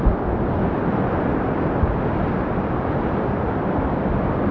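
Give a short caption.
Steady rush of river water through whitewater rapids.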